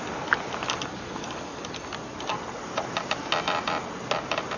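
Irregular light clicks and ticks, most of them in the second half, over a steady hiss. They are likely handling noise from the camera and tripod as the shot pans.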